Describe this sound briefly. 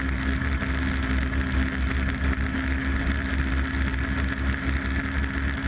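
Yamaha Apex snowmobile's four-stroke four-cylinder engine running steadily at cruising speed, with the rush of track and wind underneath.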